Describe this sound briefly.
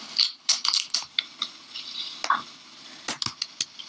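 Computer keyboard keys clicking in short scattered clusters of a few presses each.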